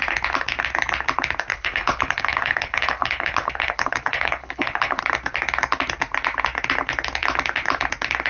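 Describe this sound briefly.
Fast, continuous typing on an MCHOSE GX87 aluminium tenkeyless mechanical keyboard fitted with 80Retros x HMX Game 1989 switches.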